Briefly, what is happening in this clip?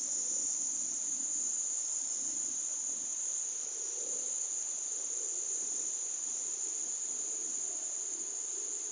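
Insects in the surrounding forest producing a continuous, high-pitched drone that holds steady and unbroken.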